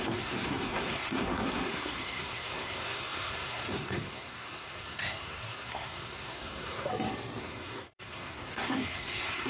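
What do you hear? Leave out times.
Onion and tomato sizzling in oil in a black kadai while a steel spoon stirs them, scraping and clicking against the pan again and again.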